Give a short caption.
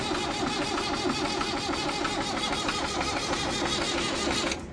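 Massey Ferguson tractor's diesel engine being turned over by the starter motor without firing.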